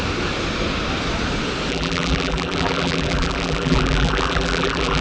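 Wind buffeting the microphone, an uneven low rumble over a steady outdoor rush.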